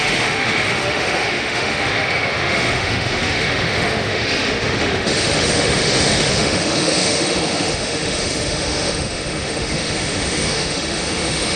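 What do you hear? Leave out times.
Jet engine noise from a taxiing Boeing 747-400 with GE CF6-80C2 turbofans.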